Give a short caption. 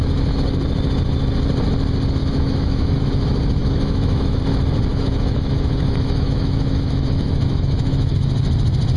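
Helicopter cabin noise with the doors off: a steady, loud drone of rotor and turbine engine.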